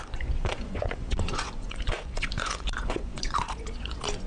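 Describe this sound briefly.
Close-miked chewing of passion fruit pulp, the seeds crunching between the teeth in a dense run of small crunches and wet mouth clicks.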